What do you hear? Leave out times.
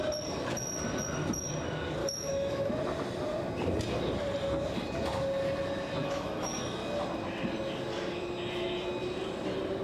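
Alstom Citadis 302 low-floor tram running along its track, heard from inside the front cab: steady motor and rolling noise with a wavering hum.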